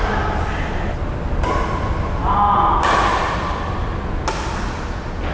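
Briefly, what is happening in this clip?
Badminton rally.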